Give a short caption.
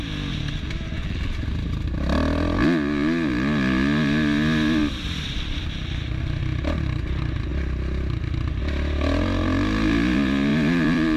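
Kawasaki KX450F motocross bike's single-cylinder four-stroke engine, heard from the rider's helmet, revving up and dropping back again and again as the rider opens and closes the throttle and shifts gears on a dirt track.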